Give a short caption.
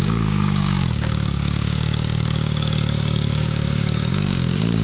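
Porsche 911 GT3 RS flat-six with a straight-piped iPE exhaust, first rumbling at low revs with small swells of throttle.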